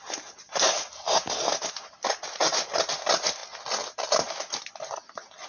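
Scissors cutting along a plastic mailing bag: an irregular series of snips with the plastic crinkling as it is held and cut.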